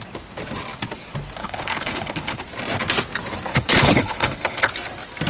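Light clicking and metal-on-plastic rattling as a car radio head unit is released with removal tools and worked out of the dashboard slot, with a louder clatter about four seconds in.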